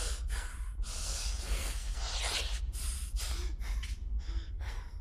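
A man breathing heavily in a series of breaths, with clothing rustle and shuffling as he gets up from a chair, over a low steady hum.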